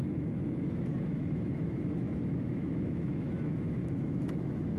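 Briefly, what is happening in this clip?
Steady low rush of a jet airliner's engines and airflow, heard from inside the cabin in flight, with a faint high whine over it.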